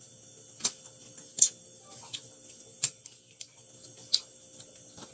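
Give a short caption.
Cooked crab being eaten by hand: shell cracking and crunching between teeth and fingers, in about ten sharp, irregular cracks with a faint steady hum behind.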